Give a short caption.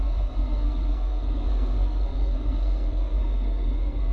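Wind buffeting the microphone of an action camera on a moving e-bike: a steady, loud low rumble with a rushing hiss above it, likely mixed with tyre noise on the asphalt.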